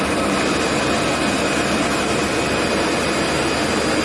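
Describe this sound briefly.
1998 Okuma CNC lathe running under power: a steady mechanical whir.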